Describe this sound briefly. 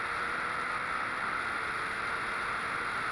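Wolf GB08 Honda sports prototype at speed, heard from its onboard camera: a loud steady rush of wind and road noise over the engine, whose pitch rises as the car accelerates down the straight.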